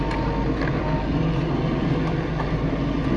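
Thin bamboo strips clicking and rubbing against the cage's bamboo ribs as they are threaded through by hand, a few sharp clicks over a steady background hum.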